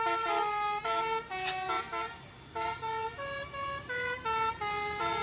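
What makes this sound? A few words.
bus horn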